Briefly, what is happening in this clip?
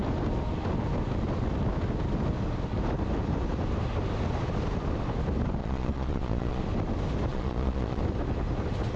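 Passenger train running at speed, heard from on board: a loud, steady rush of wheel-and-rail noise with wind buffeting the microphone.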